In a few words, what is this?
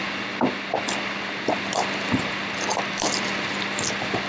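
shrink wrap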